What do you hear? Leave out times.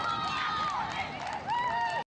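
Women's voices cheering, screaming and shouting together in celebration of a goal just scored.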